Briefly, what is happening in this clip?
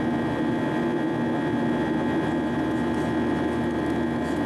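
Boeing 737-800 cabin noise heard from a window seat over the wing: the CFM56-7B turbofan engines run steadily in flight under a constant airflow rush.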